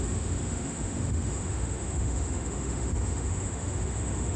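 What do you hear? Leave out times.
Steady, high-pitched insect chirring over a steady low rumble.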